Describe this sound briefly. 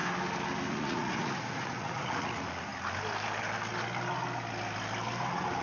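Toyota Land Cruiser 80 series's 5-litre V8 engine running at low revs under load as the truck crawls up a rutted track.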